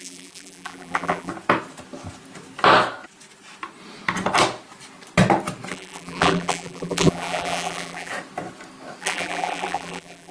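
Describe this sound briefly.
3D-printed plastic catapult parts being fitted together by hand: scattered sharp clicks and snaps as pieces press into place, with stretches of plastic sliding and scraping against plastic in between.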